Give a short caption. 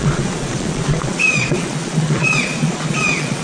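An animal calling.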